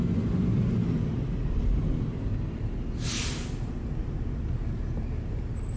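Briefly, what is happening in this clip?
Garbage truck running a few houses away, a low rumble.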